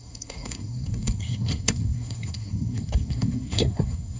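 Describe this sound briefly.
A small coil spring and its plastic retainer being worked back into a diesel fuel filter bowl by hand: scattered light clicks and scrapes, with two sharper clicks late on, over a low rumble of fingers handling close to the microphone.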